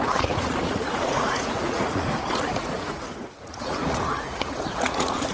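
Sea surf washing on the shore, a steady rushing noise that dips briefly a little past halfway.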